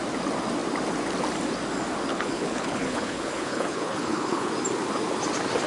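Shallow seawater lapping gently and steadily at the shoreline around bare ankles, an even wash with a few small splashes near the end.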